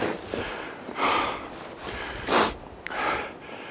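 Skis hissing and scraping over snow in four short, uneven bursts during the turns of a downhill run.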